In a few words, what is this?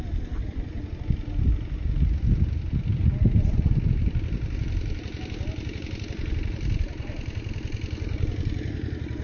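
voices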